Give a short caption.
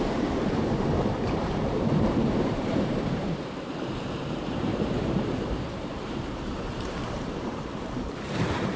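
Sea waves washing against a rocky shoreline, with wind buffeting the microphone; the wash swells and eases a couple of times.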